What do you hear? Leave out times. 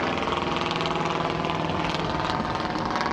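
Piston engine and propeller of a World War I replica biplane in flight, a steady drone whose pitch shifts slightly as it passes.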